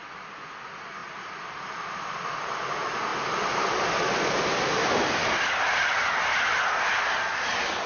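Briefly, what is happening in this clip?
EU160 (Newag Griffin) electric locomotive hauling an intercity passenger train, approaching and growing steadily louder.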